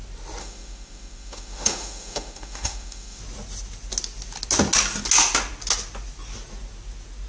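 Handling noise: scattered light clicks and taps, then a short cluster of louder knocks and rustles about five seconds in as the phone is pressed and moved against her body. No hair dryer motor is running.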